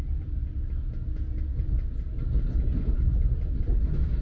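Steady low rumble of a moving commuter train heard from inside the passenger car, with faint scattered clicks over it.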